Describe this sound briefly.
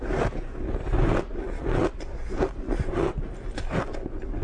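Close-up chewing of matcha-powdered bar ice: a dense run of sharp crunches and cracks as the frozen ice breaks between the teeth.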